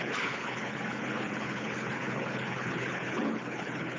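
Steady low engine drone and rushing noise of a car ferry under way, heard on its open deck, with a brief click about half a second in.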